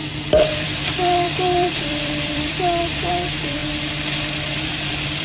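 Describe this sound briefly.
Cubes of marbled beef sizzling in a hot frying pan as they are turned with chopsticks.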